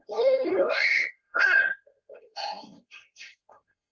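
A young child's high-pitched voice in several short bursts, the pitch sliding up and down, with brief silences between them, heard over a video-call link.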